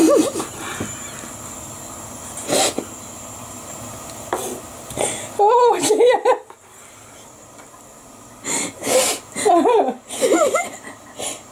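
Bursts of laughter without words, a few seconds apart, with a couple of sharp knocks of a knife against a chopping board as raw chicken is sliced.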